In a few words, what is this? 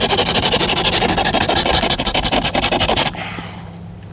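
hand saw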